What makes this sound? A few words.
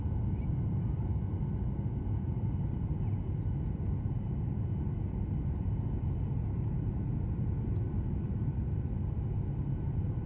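airplane cabin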